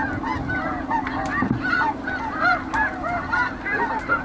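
A large flock of snow geese calling overhead, a dense chorus of many overlapping short, yelping honks, with a low steady hum underneath. One sharp knock stands out about one and a half seconds in.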